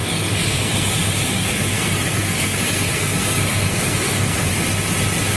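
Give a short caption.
Tour helicopter in flight, heard from inside the cabin: a loud, steady drone of rotor and engine over a constant low hum.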